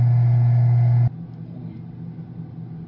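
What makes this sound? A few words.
vacuum pump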